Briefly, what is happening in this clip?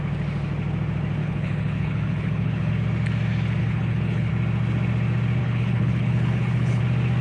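Truck engine and tyre noise heard from inside the cab while driving along a paved road.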